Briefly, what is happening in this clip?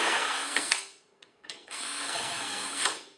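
Cordless drill driving a Blum Ecodrill hinge-boring jig, its bits cutting hinge holes in melamine-faced chipboard. One short burst.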